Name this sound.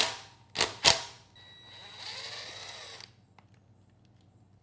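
impact driver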